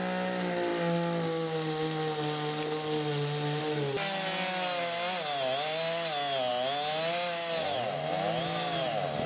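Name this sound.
chainsaw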